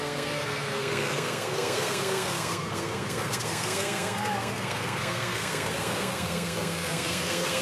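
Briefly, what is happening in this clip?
Compact demolition-derby cars' engines revving hard around a figure-8 track.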